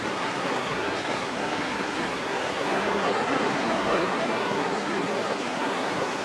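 Steady rushing hiss of noise on an analogue soundtrack, even and unbroken, a little louder from about two and a half seconds in.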